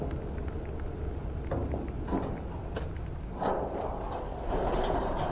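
Scattered metallic clanks and knocks from a motorcycle being manhandled on a steel ferry ramp, over a steady low rumble. The noise gets louder and rougher a little past halfway.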